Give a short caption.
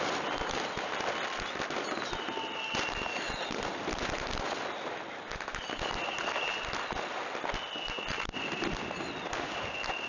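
Many fireworks going off at once: dense crackling and popping with sharp bangs throughout.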